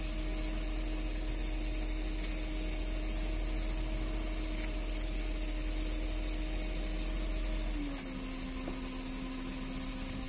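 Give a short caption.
Fishing boat's engine running with a steady drone.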